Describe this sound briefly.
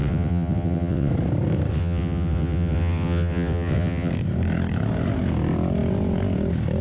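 Off-road motorcycle engine running loudly under a rider's throttle, its pitch rising and falling repeatedly as the bike is ridden along a trail.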